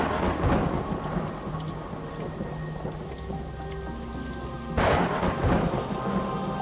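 Rain falling steadily, with two claps of thunder, one right at the start and one about four and a half seconds in, each rumbling away over a second or so.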